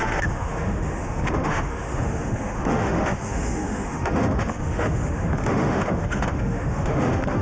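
Wind buffeting the microphone of a skater's camera at speed, in uneven gusts, over the rolling of inline skate wheels on asphalt.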